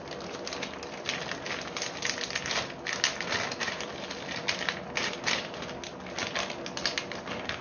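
Plastic packet of thick fresh udon noodles crinkling and crackling as it is opened and the noodles are pulled out, in a run of irregular rustles and clicks.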